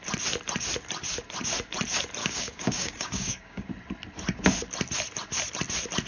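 Hand balloon pump being worked fast, blowing quick puffs of air at a fidget spinner to keep it spinning: about three hissing puffs a second with light plastic knocks of the pump stroke. The pumping stops for about a second some three and a half seconds in, then starts again.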